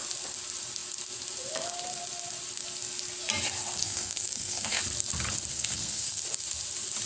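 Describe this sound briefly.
Sliced carrot, onion and garlic sizzling steadily in a little oil in a wok as they are stir-fried, with frequent sharp clicks and scrapes of the stirring utensil against the pan.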